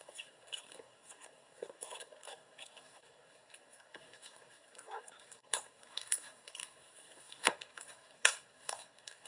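Homemade white slime being worked in a large plastic tub: irregular wet clicks and crackles, with a few sharper snaps in the second half.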